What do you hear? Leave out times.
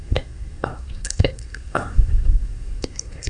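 Slow, close-miked ASMR mouth sounds.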